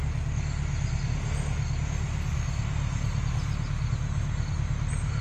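Steady low outdoor rumble with a faint hiss over it, and no distinct event.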